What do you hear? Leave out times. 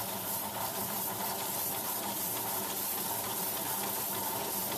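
A miniature two-foot-gauge locomotive is running with a steady rumble and hiss.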